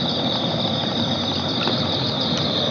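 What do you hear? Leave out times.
Steady chorus of night insects, a dense continuous trill.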